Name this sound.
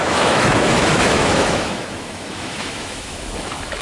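ocean waves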